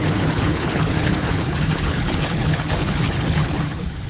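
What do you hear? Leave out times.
An automatic car wash's spinning cloth brushes scrubbing and slapping against the car's glass, heard from inside the car over a steady low hum.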